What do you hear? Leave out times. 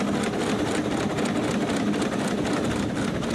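Small narrow-gauge steam locomotive running along the track, heard from on board.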